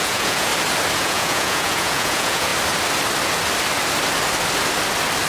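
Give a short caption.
Steady heavy rain falling on forest leaves: an even, unbroken hiss.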